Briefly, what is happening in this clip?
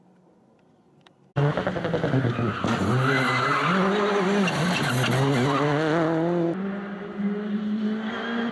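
Citroën C3 R5 rally car's turbocharged 1.6-litre four-cylinder engine driven hard, its pitch climbing and dropping again and again through gear changes and braking.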